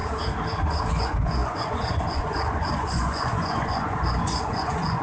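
An insect chirping steadily at a high pitch, about four chirps a second, over a faint low rumble.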